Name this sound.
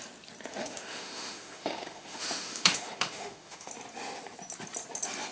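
dog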